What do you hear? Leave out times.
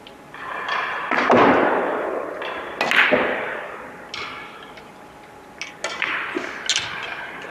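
Russian pyramid billiard balls struck hard into a tight cluster.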